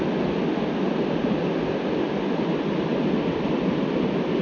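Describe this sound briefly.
Steady rush of flowing river water, an even noise with no other sound standing out.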